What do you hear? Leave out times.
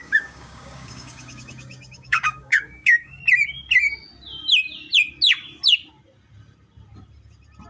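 Male greater green leafbird singing in loud phrases of rapid, sliding whistled notes broken by short pauses.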